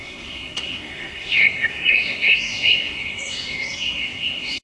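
Many birds chirping together, fading in and growing louder, over a faint steady hum; the sound cuts off abruptly near the end.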